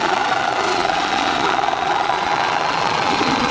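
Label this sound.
hammer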